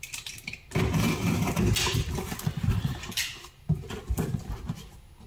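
Cardboard box flaps being pried open by hand: irregular scratching and rustling of cardboard with a few sharper clicks, dying away about a second before the end.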